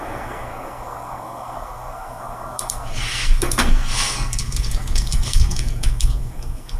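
Computer keyboard and mouse clicking: a run of quick, irregular clicks starting about two and a half seconds in, over a low steady hum.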